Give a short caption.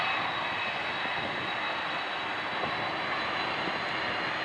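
Boeing 747-400's four General Electric CF6 turbofans running at low power, a steady jet noise with a high whine.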